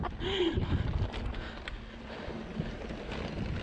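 Wind buffeting the microphone, with tyre roll and rattling from a mountain bike descending a dirt trail. It eases off in the middle and grows louder near the end.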